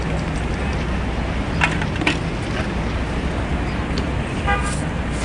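Steady city street traffic rumble, with a short car horn toot near the end and a couple of sharp knocks about two seconds in.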